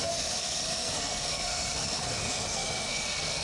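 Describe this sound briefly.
15-inch gauge miniature steam locomotive standing at the platform, hissing steam steadily.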